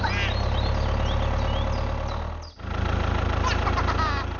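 Tractor diesel engine running at idle with a steady low throb, dropping out briefly about two and a half seconds in. A few high squeaky gliding chirps come near the start.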